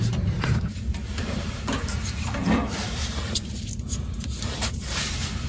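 Wood fire crackling faintly in a small metal tent stove: scattered quiet ticks and pops over a low rumble.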